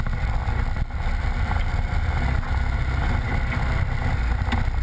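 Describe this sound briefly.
Off-road vehicle engine running steadily under way on a wet dirt trail, mixed with wind and tyre noise on a low-mounted camera.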